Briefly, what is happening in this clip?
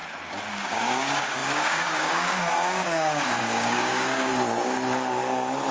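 A Lada saloon's four-cylinder engine being driven hard, its revs repeatedly climbing and dropping, with tyres squealing as it slides through the turns.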